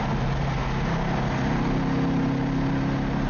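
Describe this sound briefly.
1965 Porsche 356C 1600 SC's air-cooled flat-four engine running steadily at freeway speed, with wind and road noise.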